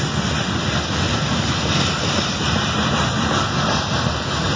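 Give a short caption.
Freight train cars, covered hoppers and tank cars, rolling past on steel wheels and rail: a steady, even rumble and rush that does not let up.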